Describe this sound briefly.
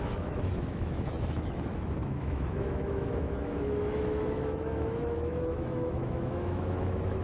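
Sportsman stock car's engine at racing speed, heard from a camera mounted on the car.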